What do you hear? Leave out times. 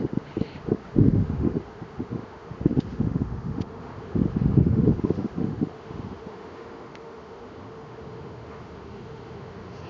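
Wind buffeting the microphone in irregular gusts.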